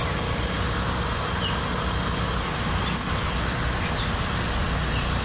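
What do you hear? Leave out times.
Pond-bank ambience: a steady low rumble with faint short bird chirps scattered through.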